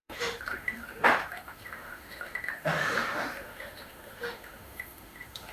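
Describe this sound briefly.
Hot water from a TONE Touch 03 pour-over brewer's nozzle trickling into the wet coffee bed in a V60 filter, with brewed coffee dripping into the glass server below: irregular drips and small splashes, a couple of them louder.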